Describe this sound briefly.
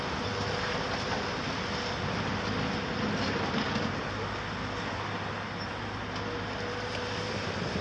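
Caterpillar 374F large excavator working on a demolition: a steady engine drone with a thin constant whine, over continuous crunching and clattering of broken building material.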